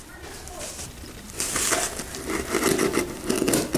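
A pocketknife blade cutting and scraping through packing tape on a cardboard box, with crinkling of tape and plastic. It is quiet at first, then comes a run of sharp scrapes and clicks in the last two seconds.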